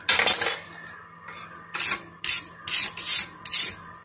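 Steel wire brush scrubbed over a fresh arc-weld bead to clear off the slag: one longer scrape about half a second in, then quick short strokes, about two a second.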